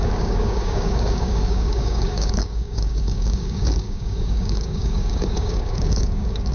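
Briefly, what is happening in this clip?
Steady, heavy wind rumble on a GoPro action camera riding with a racing bicycle at speed, with a fainter hiss and scattered light rattles above it.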